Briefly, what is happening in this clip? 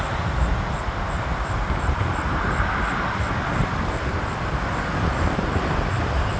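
Twin-engine jet airliner passing high overhead.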